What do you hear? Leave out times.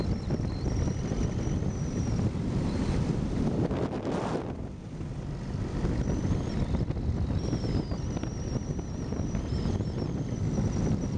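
An M151A2 military jeep driving on beach sand, its four-cylinder engine running under heavy wind buffeting on the microphone in the open vehicle.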